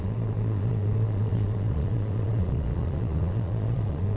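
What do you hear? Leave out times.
Steady low drone of a car's engine and tyre noise heard from inside the cabin while driving.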